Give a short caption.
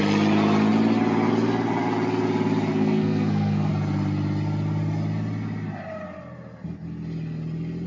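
Diesel engine of an FNM truck pulling under load.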